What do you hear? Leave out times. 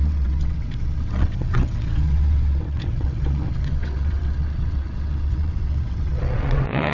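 Bond Bug three-wheeler's engine running and revving as the car is driven hard, its pitch rising and falling several times.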